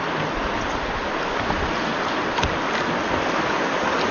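Fast-flowing river water rushing steadily around a whitewater kayak, with a few light splashes from the paddle blades.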